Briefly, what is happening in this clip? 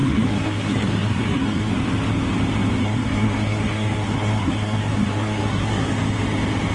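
Case IH 8120 Axial-Flow combine harvester running steadily while cutting rye: a steady diesel engine drone under the hum of the threshing machinery.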